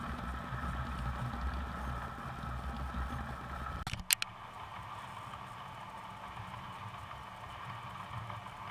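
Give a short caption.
O-gauge model of the Milwaukee Road Hiawatha passenger train running past close by on three-rail track: a low, uneven rumble of wheels and motor with some rattling.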